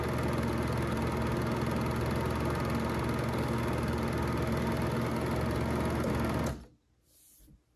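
BerkeyKeystone Dual-8 Model 1550Z silent film projector running steadily, its motor and film transport turning the reels. A click comes about six seconds in, and the projector stops about six and a half seconds in, leaving near silence with a couple of faint clicks.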